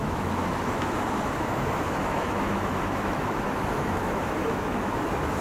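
Steady rumbling vehicle noise with a low hum.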